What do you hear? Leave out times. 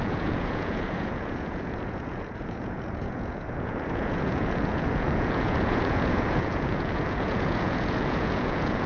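Airflow rushing over an Easy Glider RC model aeroplane, heard through its onboard camera's microphone.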